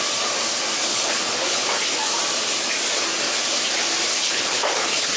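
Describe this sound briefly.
Yellow Labrador retriever sniffing the air.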